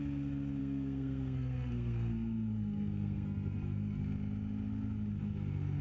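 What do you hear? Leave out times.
Kawasaki Ninja 650 parallel-twin engine running under way, its pitch rising and falling as the throttle is rolled on and off through the bends.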